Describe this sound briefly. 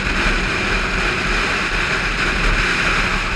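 Motorcycle engine running steadily at highway cruising speed, mixed with wind rushing over the microphone.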